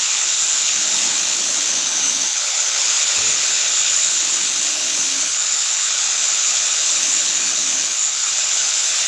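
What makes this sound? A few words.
angle grinder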